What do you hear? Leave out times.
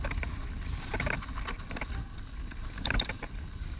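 Mountain bike ridden fast over a dirt forest trail: a steady rumble of tyres and wind on the microphone.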